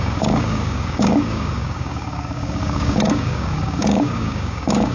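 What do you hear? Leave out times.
Yamaha NMAX scooter's single-cylinder engine running with the CVT cover off, drive belt and pulleys spinning.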